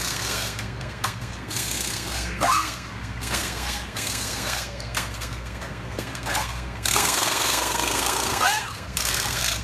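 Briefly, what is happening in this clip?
Pneumatic impact wrenches rattling in repeated short runs, each with a rising whine as the tool spins up, loosening bolts during a Top Fuel dragster engine teardown. A steady low hum runs underneath.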